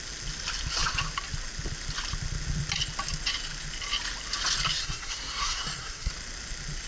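Light knocks, creaks and rustles from a bamboo pole and bamboo raft being handled, scattered irregularly over a steady low rumble.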